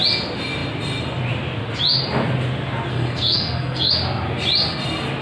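A small bird chirping repeatedly, about six short rising chirps at uneven intervals, over a faint steady low hum.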